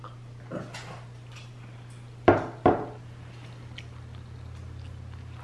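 Tableware knocking on a table: two loud sharp knocks about half a second apart, after a couple of lighter clicks, over a steady low hum.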